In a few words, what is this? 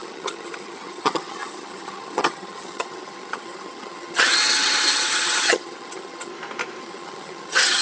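electric screwdriver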